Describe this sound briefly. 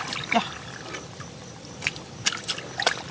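Shallow muddy water sloshing and trickling, with many short, sharp splats scattered throughout.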